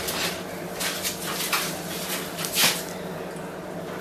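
A few soft crinkles and knocks of a cling-film-wrapped half melon being picked up and handled, the clearest about three seconds in, over a faint steady hum.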